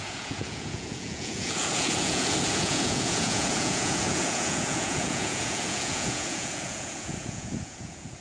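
Ocean surf: a wave builds, surges loudest from about one and a half seconds in, then ebbs away near the end.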